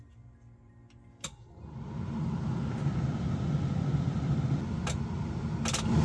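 A click, then the Toyota pickup running with a steady rushing mechanical noise from about one and a half seconds in, stepping up louder after a second click a little after halfway, as its newly repaired electrics are tried out.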